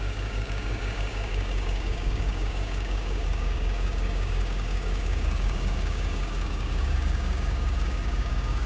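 1992 Corvette V8 idling steadily, with a misfire that the technician traces to a shorted fuel injector on cylinder 3.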